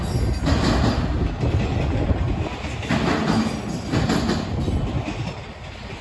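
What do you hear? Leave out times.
Freight train's autorack cars rolling past at close range: a steady heavy rumble, with wheels clacking over the rail joints in repeated groups as each car's wheel sets go by.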